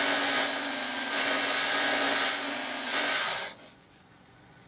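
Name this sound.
belt sharpener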